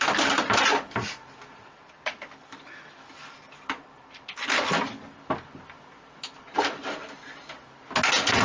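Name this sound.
cat claws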